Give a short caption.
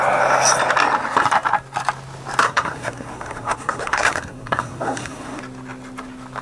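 Plastic housing of a handheld thermal camera being pried and handled: scattered sharp clicks and scraping of plastic parts, with a steady low hum underneath for most of the time.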